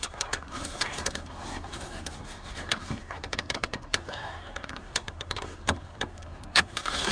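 Irregular clicks and rattles of the plastic upper grille and its retaining clips on a Chevrolet Impala as a gloved hand works the last clip loose. A steady low hum runs underneath.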